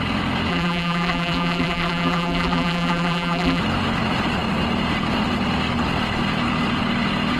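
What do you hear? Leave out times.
Micro sprint car's motorcycle engine running at racing speed, heard onboard at close range, with its pitch rising and falling slightly through the corners.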